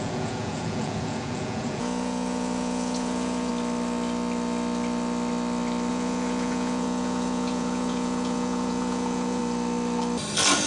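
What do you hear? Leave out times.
Wood lathe running.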